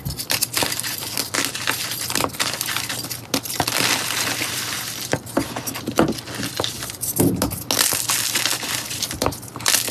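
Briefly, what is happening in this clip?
Hands crushing and crumbling dried, powder-coated soap bars: a continuous run of irregular crisp crunches and crackles, with a few sharper snaps standing out.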